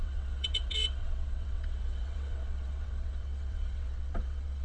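Viper 200 motorcycle engine running steadily at low revs. About a second in there is a short, high-pitched beeping.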